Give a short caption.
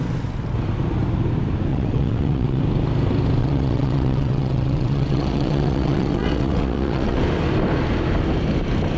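Steady noise of a motor vehicle travelling along a road, with engine and traffic sounds.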